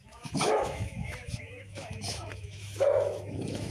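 A chow chow puppy barking in short barks, the loudest about three seconds in, over a low steady hum.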